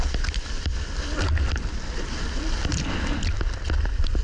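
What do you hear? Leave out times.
Surfboard riding a small wave, heard from a GoPro on the board.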